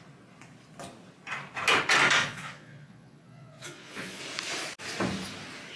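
Wooden front door: a quick run of loud knocks about two seconds in, then the latch clicks and the door is pulled open.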